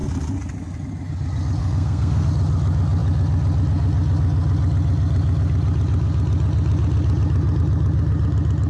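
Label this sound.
motorcycle engine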